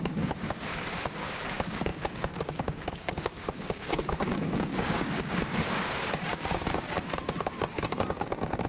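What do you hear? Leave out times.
A large fireworks display going off without pause.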